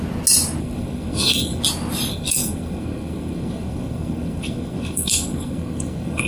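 Close-miked chewing: a handful of short, wet mouth clicks and smacks at uneven intervals while chewing a mouthful of tenderloin beef strip and turmeric rice.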